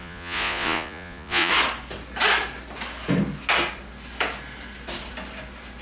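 Exercise gear being handled: about six short scrapes and knocks, with a dull thump a little past the middle, as plastic jugs and a long stick are moved about on the floor.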